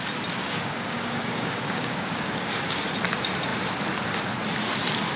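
Metal tags on a dog's collar jingling in faint, scattered clinks as the dog moves about on its leash, over a soft steady outdoor hiss.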